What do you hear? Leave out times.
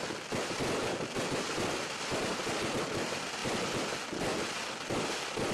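Triple Force Destruction fuse-connected finale firework cakes firing.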